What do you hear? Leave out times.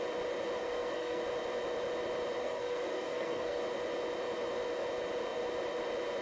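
Helicopter in flight, heard from on board: the engine and rotors make a steady, loud rushing noise with a whine held at several fixed pitches.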